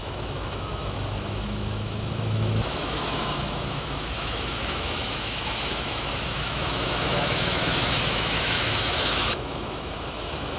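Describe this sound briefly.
Heavy rain falling in a steady hissing downpour.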